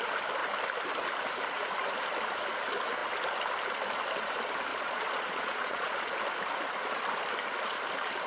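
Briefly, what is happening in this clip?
Steady rushing of a river flowing past rocks.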